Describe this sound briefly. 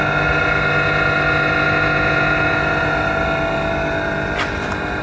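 Bemato BMT-1545-AH surface grinder running, its motors giving a steady whine of several tones over a low hum as the table traverses.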